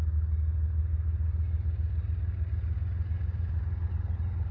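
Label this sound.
train horn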